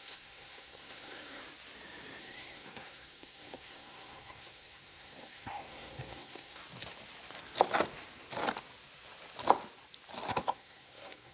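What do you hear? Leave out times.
Ribeye steak searing on a Blackstone flat-top griddle, a steady sizzle.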